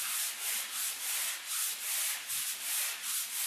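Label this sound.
sanding block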